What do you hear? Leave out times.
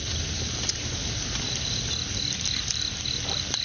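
Night jungle insects.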